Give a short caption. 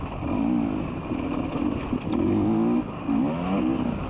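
Enduro motorcycle engine being ridden through a test, the throttle opening and closing in short bursts again and again, the pitch rising with each burst before dropping away.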